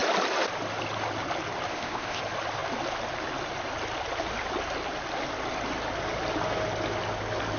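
Shallow stream rushing over rocks: steady running water, a little louder and brighter for the first moment before settling lower.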